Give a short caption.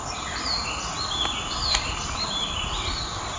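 Birds chirping in quick, repeated calls over a steady high-pitched insect drone.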